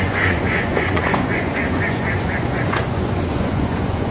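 An animal calling in a rapid series of nasal, honk-like calls, about four a second, that grow fainter and stop a little over halfway through.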